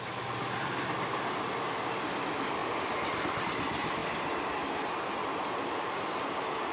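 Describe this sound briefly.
Indian Railways passenger coaches rushing past at speed, a loud steady rush with the wheels clattering on the track.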